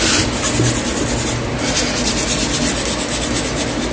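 Scraping and rubbing on hard plastic model-kit parts. A louder rasping stroke comes right at the start, followed by lighter, quick scratches and small clicks.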